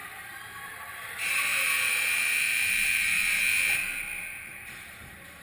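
Ice rink's scoreboard horn sounding one steady blast of about two and a half seconds, then ringing away in the arena. It marks the end of the period.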